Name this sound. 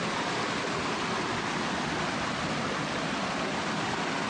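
fan, stream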